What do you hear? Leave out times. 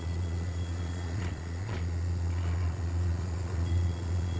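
Tatra 813 8x8 truck's air-cooled V12 diesel running under load as the truck crawls over a sandy crest.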